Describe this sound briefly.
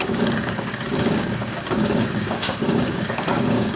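Mechanical clattering and clicking, like gears or a running machine.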